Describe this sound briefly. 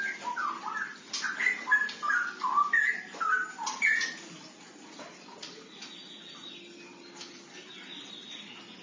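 Birds calling in an aviary.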